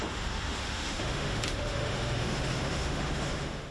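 Tram running in street traffic: a steady rumble and noise, with a low steady hum that sets in about a second in.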